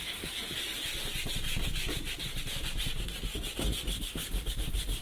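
A paintbrush scrubbed rapidly back and forth over a painted panel, working a diluted black paint wash into the surface with a continuous scratchy rubbing.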